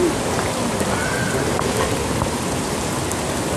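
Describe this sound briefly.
Steady rain falling on a flooded street's standing water, with a few sharp clicks over it.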